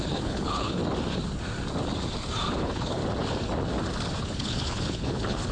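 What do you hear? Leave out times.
Wind rushing over an action camera's microphone at riding speed, with the mountain bike's tyres rumbling and its frame and parts rattling over dry, rocky dirt.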